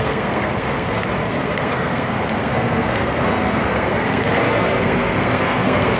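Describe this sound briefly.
Street traffic noise.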